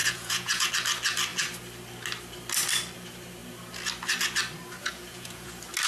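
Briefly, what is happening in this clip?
Small plastic HO slot-car chassis being pushed and rubbed against a plastic track section.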